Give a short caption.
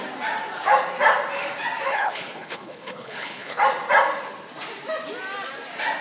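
A dog barking and yipping repeatedly in short bursts while running an agility course, with people's voices in the background.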